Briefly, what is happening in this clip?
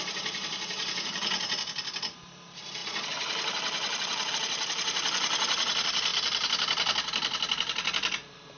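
Turning tool cutting a spinning sycamore blank on a wood lathe: a fast, rapidly ticking rasp of the tool against the wood.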